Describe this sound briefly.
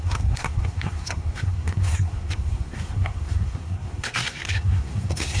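Cardboard cards, packets and small product boxes being handled and set down by hand: faint rustling and scraping of paper and card, with scattered light taps and clicks.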